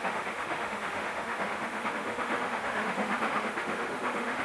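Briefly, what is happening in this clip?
Steam locomotive hauling a train of coaches past.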